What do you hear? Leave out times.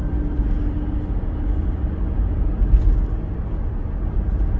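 Steady low rumble of a car driving along a city street, heard from inside the cabin: engine and tyre noise at a constant cruising pace.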